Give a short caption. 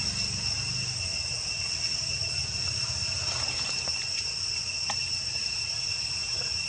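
A steady, high-pitched insect drone throughout.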